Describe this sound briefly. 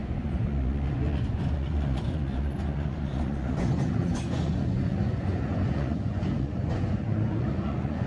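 Vintage BMT Standard and R1/9 subway train moving along elevated track: a steady low rumble of motors and wheels.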